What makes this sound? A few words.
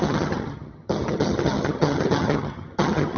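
fireworks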